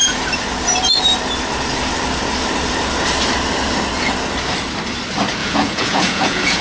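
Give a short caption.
O scale model trains running on the layout: a steady rolling rumble of wagon wheels on the track.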